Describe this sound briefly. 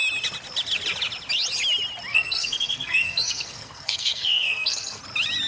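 Bali myna (Bali starling) singing a rapid, continuous run of loud whistles and chirps, many notes sweeping up and some stepping down in pitch.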